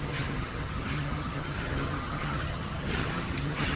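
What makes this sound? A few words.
cricket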